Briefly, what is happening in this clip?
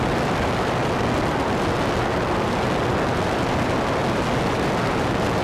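Loud, steady wind rush over the onboard camera of a Durafly T28 RC model plane in flight.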